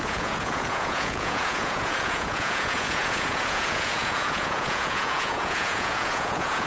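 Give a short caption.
Concert crowd screaming without a break, overloading a phone's microphone into loud, distorted noise.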